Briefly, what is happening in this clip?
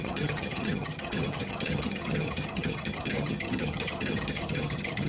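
Hand-operated bat rolling machine pressing a 2021 Easton Maxum Ultra composite BBCOR bat between its rollers.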